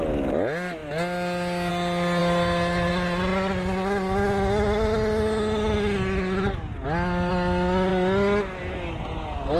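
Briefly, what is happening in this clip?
Two-stroke gas engine of a 1/5-scale RC trophy truck, breathing through a tuned pipe, running at high revs. The pitch drops and climbs back several times as the throttle is lifted and reapplied.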